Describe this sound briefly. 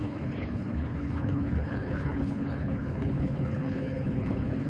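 Engine and road noise heard from inside a moving bus.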